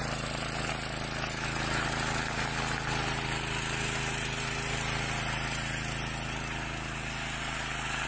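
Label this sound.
power tiller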